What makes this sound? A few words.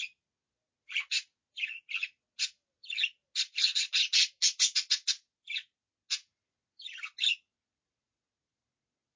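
budgerigar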